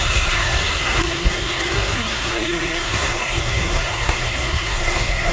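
Electric hand mixer running with a steady hum, its beaters whipping instant coffee, sugar and hot water in a glass bowl, early in beating dalgona coffee while the mix is still liquid.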